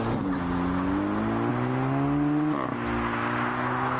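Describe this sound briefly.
Several performance cars accelerating hard one after another, their engines revving up through the gears in repeated rising sweeps.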